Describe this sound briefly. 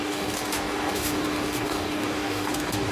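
Soft paper handling with a handful of faint clicks as a pointed awl is pushed through folded envelopes to punch sewing holes, over a steady hum.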